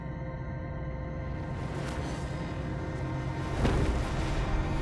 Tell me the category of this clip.
Sound effects > Other